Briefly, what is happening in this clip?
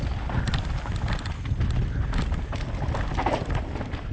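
Wind buffeting a helmet-mounted microphone during a fast mountain-bike descent, a steady low rumble, with clicks and rattles from the bike and its tyres running over a dirt trail.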